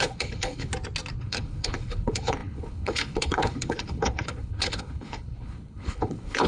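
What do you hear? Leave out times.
Irregular clicks and knocks of hard engine parts being wiggled and pried by hand at the thermostat housing of a BMW E46 M3, where the thermostat is sticking in its housing.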